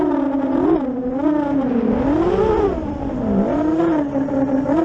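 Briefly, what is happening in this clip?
7-inch FPV racing drone's brushless motors and propellers whining, the pitch dipping and rising again and again with quick throttle changes.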